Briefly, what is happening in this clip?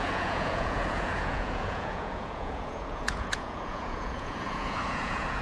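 Cars passing one after another on the road alongside, each a swell of tyre and engine noise that rises and fades away, about six in all.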